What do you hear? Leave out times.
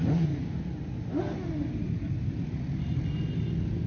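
A dense pack of motorcycles riding slowly past at parade pace, their engines making a continuous rumble. Now and then individual bikes rev, their pitch rising and falling.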